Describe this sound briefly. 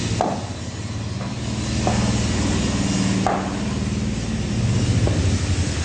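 Sledgehammer blows on a wooden plank held against the rotor shaft of a twin-lobe compressor, knocking the shaft out of the casing during dismantling.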